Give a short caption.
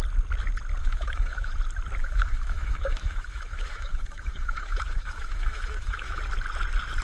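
Lake water sloshing and gurgling around a GoPro camera housing strapped to a Bernese mountain dog's back as she moves through the water. A heavy, muffled rumble of water runs throughout.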